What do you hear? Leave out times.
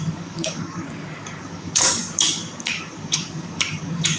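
Chewing and mouth smacking of someone eating chicken curry and rice by hand: irregular sharp wet clicks and smacks, sometimes several in quick succession.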